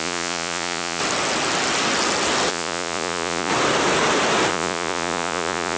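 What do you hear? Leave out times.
A steady rushing hiss with no clear pitch, growing slowly louder.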